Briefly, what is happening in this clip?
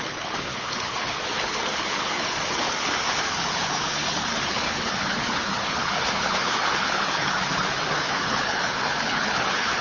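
Lionel O gauge NW-2 switcher and freight cars rolling steadily along three-rail track, with a continuous rumble from motor and wheels.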